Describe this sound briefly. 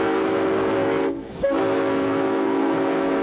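Diesel locomotive's air horn, a chord of several notes, sounding the grade-crossing signal: long, long, short, long.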